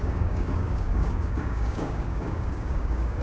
Ob železnici, Maribor, Slovenia - corners for one minute
one minute for this corner - ob železnici 4